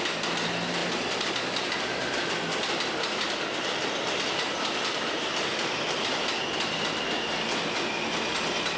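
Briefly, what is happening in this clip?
R160A subway train on an elevated steel structure, approaching and pulling into the station.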